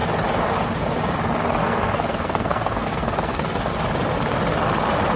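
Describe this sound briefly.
Mil Mi-24/35 Hind twin-turboshaft attack helicopter flying past: loud, steady turbine and main-rotor noise.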